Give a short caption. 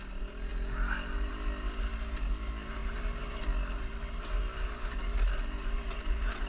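Off-road motorcycle engine running while riding, its pitch rising and falling, over a heavy low rumble.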